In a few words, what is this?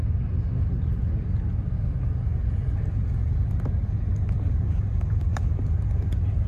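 golf club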